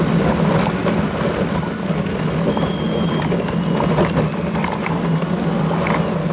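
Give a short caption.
Toyota Land Cruiser driving over a rough gravel track, heard from inside the cabin: a steady engine drone with tyre noise.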